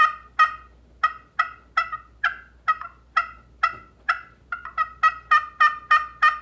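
Small handheld wooden turkey call worked in a steady run of short, sharp notes, about three a second, imitating a turkey, with two brief pauses.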